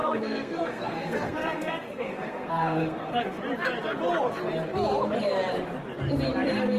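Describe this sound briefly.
Chatter of a group of people talking over one another at close range, with several overlapping voices and no single speaker standing out.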